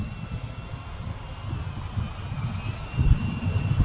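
A faint, steady high whine from the distant P7 Pro Max mini quadcopter's motors, over low wind rumble on the microphone. The rumble rises briefly about three seconds in.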